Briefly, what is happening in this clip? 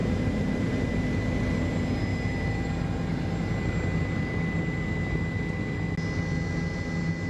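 Helicopter engine and rotor noise heard inside the cabin.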